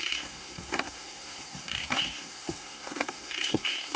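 A frog calling in short, high double notes, a pair every second or two, with scattered soft knocks and scuffs from bare hands and feet on rock.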